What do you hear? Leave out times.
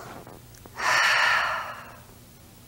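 A woman letting out two relaxed, breathy sighs.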